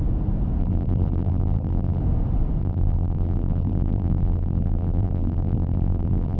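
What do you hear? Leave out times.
Steady low road and wind noise heard inside the cabin of a Mitsubishi Eclipse Cross PHEV cruising at expressway speed.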